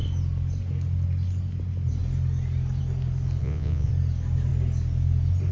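A steady low mechanical hum or drone, unchanging throughout, with faint high chirps here and there.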